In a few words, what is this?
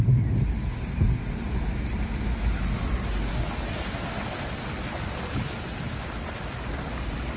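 rain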